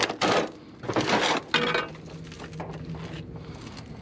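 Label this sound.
scrap metal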